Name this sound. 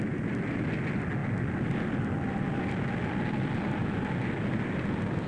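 tornado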